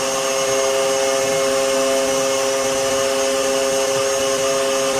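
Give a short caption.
Electric pressure washer's motor running with a steady, unchanging hum.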